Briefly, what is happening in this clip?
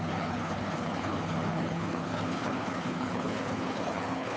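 Komatsu HD785-5 rigid dump truck's V12 diesel engine running under way, with a deep, steady engine note whose pitch shifts a little. It grows gradually louder as the truck approaches.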